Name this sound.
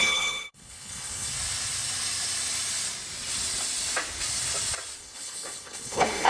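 steam whistle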